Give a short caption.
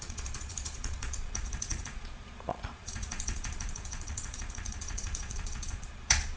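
Computer keyboard typing: keys clicking in short, irregular bursts, faint.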